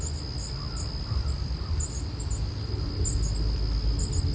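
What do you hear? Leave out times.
Outdoor insect chorus, a steady high trill of crickets with short breaks.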